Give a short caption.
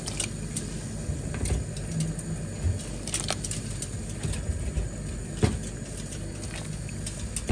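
A stainless steel pot of water at a rolling boil, bubbling with a steady hiss, while broccoli florets are dropped in. Scattered light clicks and knocks sound as they go in.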